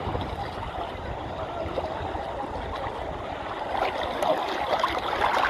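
Seawater sloshing and splashing close to the microphone as people wade waist-deep through it, busier in the last two seconds as someone pushes through the water right beside it.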